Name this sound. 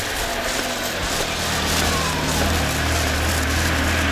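vehicle engine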